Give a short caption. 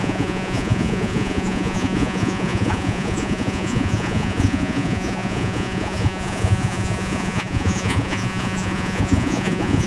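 Automatic wine-box forming machine running.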